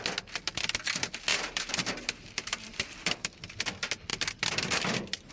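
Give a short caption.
Hail and rain drumming on a car's roof and windscreen, heard from inside the cabin.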